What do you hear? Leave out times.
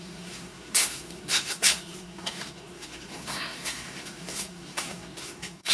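Knocks, scrapes and rubbing of a metal engine being handled and lifted off a wooden workbench, over a steady hum.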